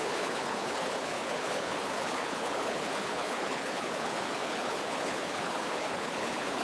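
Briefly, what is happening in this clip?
Creek rapids rushing steadily over boulders: a constant rush of white water with no breaks.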